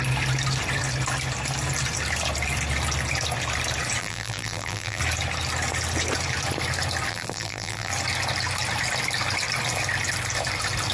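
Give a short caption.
Water trickling and splashing steadily into a small garden fish pond.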